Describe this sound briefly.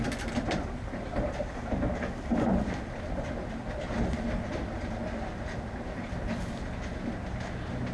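A horse eating hay in a stall while gloved hands pick through its tail: steady rustling and crunching, with a few louder knocks.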